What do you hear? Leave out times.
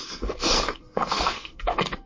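Close-miked chewing of a mouthful of tender hanwoo (Korean beef) sirloin steak.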